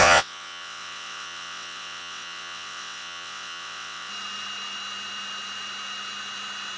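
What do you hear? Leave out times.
A heat embossing tool's blower.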